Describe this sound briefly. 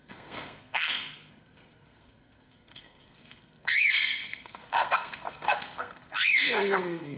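Pet parrots, a cockatiel and a sun conure, squawking: about five loud, sharp screeches that each sweep up and back down, with softer chirps between them.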